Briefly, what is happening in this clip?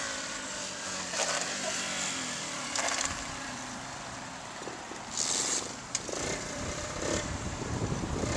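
Lifan 70cc single-cylinder four-stroke dirt bike engine running as the bike is ridden past, its pitch rising and falling as it revs up and eases off several times.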